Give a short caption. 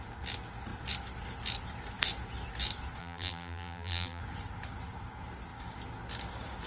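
Ratchet turning a thread tap in an aluminum intake plenum bolt hole.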